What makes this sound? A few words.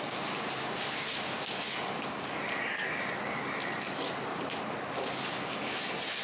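tissue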